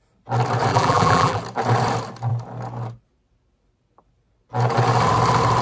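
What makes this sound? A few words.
sewing machine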